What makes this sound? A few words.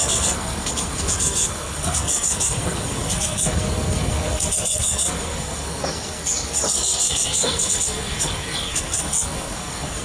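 chirping wildlife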